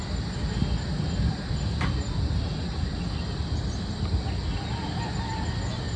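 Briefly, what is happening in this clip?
Outdoor evening ambience: insects keep up a steady high drone with scattered faint chirps, over a constant low rumble.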